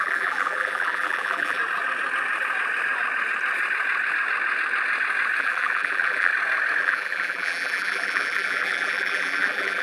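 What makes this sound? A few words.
model train horn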